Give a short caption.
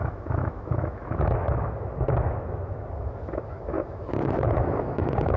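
Aerial fireworks display: shells bursting with loud bangs.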